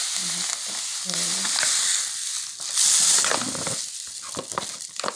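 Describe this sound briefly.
Coarse granulated sugar pouring from a plastic bag onto halved apricots in a metal pot.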